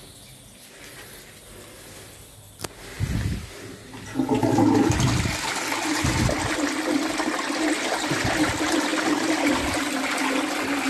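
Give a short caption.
Flushometer on a Standard Stanway toilet pan flushing.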